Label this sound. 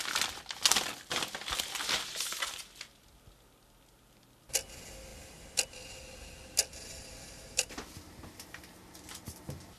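paper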